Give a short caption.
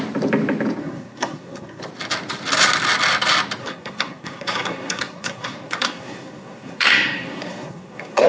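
Handling noises from taking the air cleaner off a Honda GX160 small engine: the black plastic air-filter cover and the foam-wrapped filter element being unscrewed, pulled off and set down.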